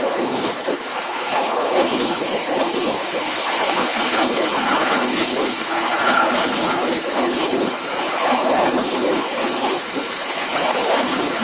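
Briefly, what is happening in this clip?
JR East 209 series 1000 electric commuter trains in motion. First a train moves along a platform, its motor whine rising in pitch over a rapid clack of wheels on rail joints.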